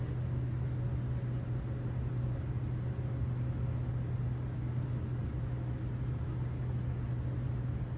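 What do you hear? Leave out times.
Cabin noise of a Boeing 787-9 in flight.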